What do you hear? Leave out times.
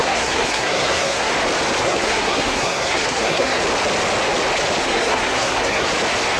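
Rapid bangs running together into one loud, continuous, distorted racket that overloads the recording.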